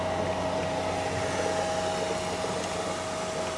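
Brown's gas (HHO) electrolysis generator running steadily at full power, producing about 1.8 litres of gas a minute: an even, airy hiss with a faint steady hum.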